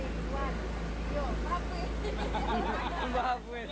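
Several people talking over one another and laughing, over a steady low rumble that stops about three and a half seconds in.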